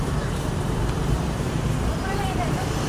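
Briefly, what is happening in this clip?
Steady road traffic noise, a continuous low rumble, with faint voices and a few brief higher tones over it.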